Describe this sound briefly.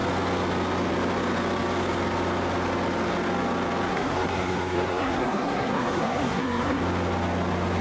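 Diesel train locomotives idling at the platforms.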